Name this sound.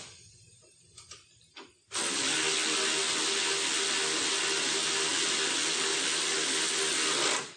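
power ratchet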